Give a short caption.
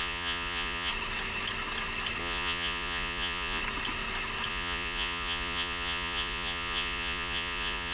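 Antique officer's alarm clock running, its balance-wheel escapement with visible hairspring ticking steadily and evenly.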